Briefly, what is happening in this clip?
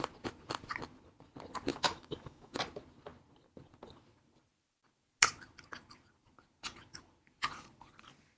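Close-miked chewing and biting of fruit-filled wax candy: many quick clicking mouth sounds in dense runs.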